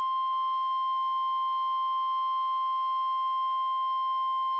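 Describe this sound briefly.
NOAA Weather Radio emergency alert.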